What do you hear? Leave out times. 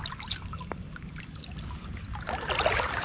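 Water trickling and splashing around a kayak.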